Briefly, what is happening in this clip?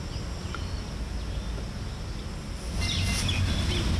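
Outdoor garden ambience: low wind rumble under a steady high insect buzz, with a few brief bird chirps.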